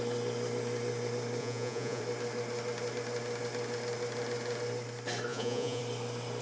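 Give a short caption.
Milling machine motor and spindle running with an end mill cutting into a steel block.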